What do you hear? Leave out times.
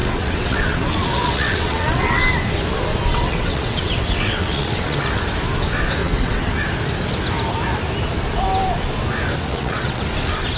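Birds chirping and calling, with short whistles and quick trills, over a steady low rumble.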